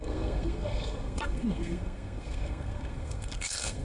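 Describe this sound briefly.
Close-up eating sounds: a person chewing a mouthful of chicken porridge.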